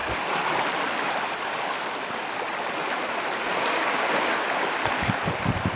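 Steady hiss of sea water washing and lapping around shoreline rocks.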